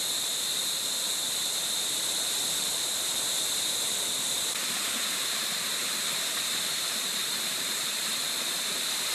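Small waterfall and stream running over rocks into a pool: a steady rush of water with a steady high-pitched ringing above it, shifting slightly in tone about halfway through. It cuts in and out abruptly.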